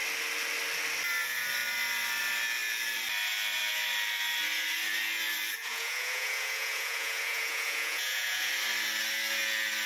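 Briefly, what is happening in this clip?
Angle grinder cutting through steel: a loud, steady whine and grinding hiss whose motor note dips and recovers as the disc bites into the metal.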